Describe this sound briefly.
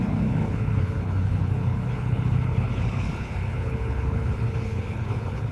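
Hitachi hydraulic excavator's diesel engine running under load as its bucket pushes bamboo poles into the ground.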